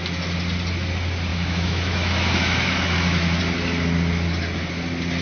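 Road traffic: a steady low engine rumble, swelling with a broad hiss as a vehicle passes about two to four seconds in.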